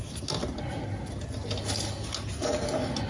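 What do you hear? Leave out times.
Irregular light clicks and taps of a Phillips screwdriver and small metal fittings being worked by hand, over a faint steady low hum.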